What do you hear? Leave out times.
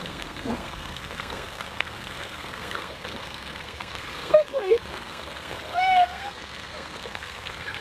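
Floating pond fountain spraying.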